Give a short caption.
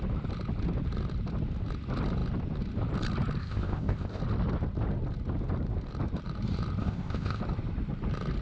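Wind buffeting the microphone: a steady, loud low rumble, with a faint tone that comes and goes and scattered light clicks above it.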